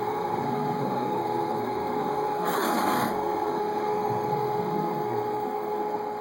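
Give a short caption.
Steady household hum with two faint steady tones underneath.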